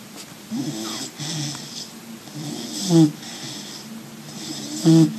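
A sleeping dog snoring: soft breaths at first, then two louder snores about two seconds apart, one about halfway through and one near the end.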